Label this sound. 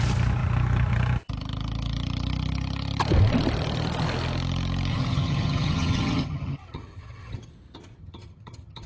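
tractor engine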